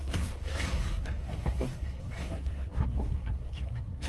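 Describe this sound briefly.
Boat-tent fabric rustling and rubbing as it is pulled and tucked into place, with a few light knocks and clicks, and wind rumbling on the microphone.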